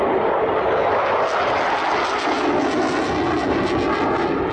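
Eurofighter Typhoon fighter jet flying overhead on its twin EJ200 turbofans in afterburner: loud, steady jet noise with a crackle through the middle.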